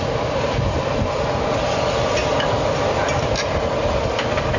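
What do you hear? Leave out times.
Steady roar of a gas burner under a large steaming noodle-soup stock pot, with a few light clinks of utensils and bowls.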